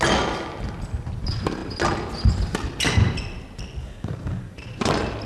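Squash rally on a glass court: the ball cracking off rackets and walls about five times, roughly once every second or so, with short high squeaks from players' shoes on the court floor between the hits.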